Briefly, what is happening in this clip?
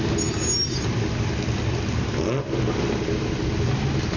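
Historic racing car engines running at low speed in the paddock.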